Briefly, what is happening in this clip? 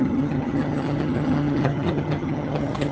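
Miniature garden-railway locomotive running along its track.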